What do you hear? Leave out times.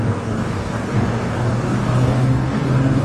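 Heavy semi trucks driving past on a road, diesel engines running steadily under tyre and traffic noise.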